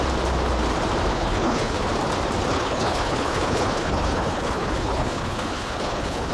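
Steady rain falling on a city street, with a low rumble underneath that swells and fades.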